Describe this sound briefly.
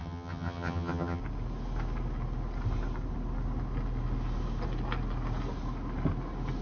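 Pickup truck engine running steadily at low speed, a low even hum.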